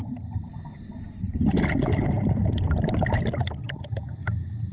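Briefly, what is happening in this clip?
Scuba diver breathing through a regulator underwater.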